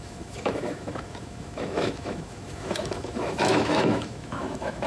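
Close-up handling of monofilament fishing line and a barrel swivel while a trilene knot is tied: faint scattered clicks, rustles and scrapes, with a louder cluster of rustling about three and a half seconds in.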